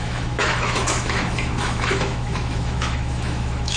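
Close-up eating sounds: an irregular run of sharp clicks and crackles from chewing fast food and handling its paper wrapper, the sharpest about half a second in, over a steady low hum.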